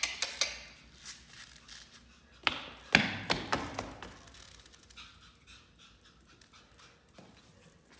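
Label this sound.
footsteps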